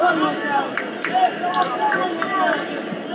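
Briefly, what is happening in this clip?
Arena crowd noise: many overlapping voices chattering and calling out.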